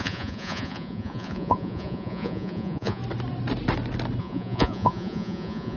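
Supermarket background: a steady low hum with plastic food packaging crackling and clicking as it is handled, and three short high beeps spaced through it.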